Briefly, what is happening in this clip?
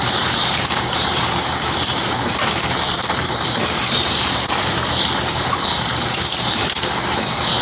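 Wooden spoon stirring shrimp in a cream sauce in a metal pan, with irregular scrapes and knocks of the spoon against the pan.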